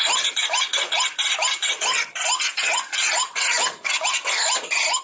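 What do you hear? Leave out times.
White-breasted waterhen (ruak-ruak) calling.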